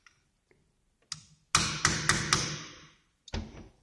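A metal wrench knocking against a wheel rim mounted on a tyre balancer: four sharp, quick metallic strikes, each ringing out and fading over about a second. A duller heavy thump follows near the end.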